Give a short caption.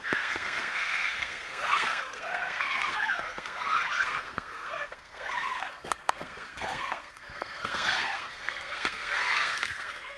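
Electric motors and gearing of RC rock crawlers whining, the pitch rising and falling over and over with the throttle as they climb over rock, with sharp clicks and scrapes of tyres and chassis on stone.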